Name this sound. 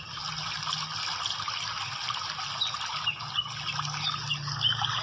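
birds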